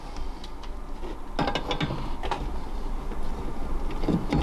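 A ratchet wrench clicks and knocks a few separate times against a fitting under a car's bonnet, over a steady low rumble. The ratchet is faulty and works only as a plain wrench, not as a ratchet.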